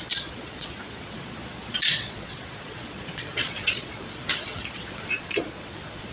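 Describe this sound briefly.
Near-quiet with scattered sharp clicks and taps.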